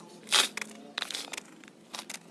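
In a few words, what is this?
hoe digging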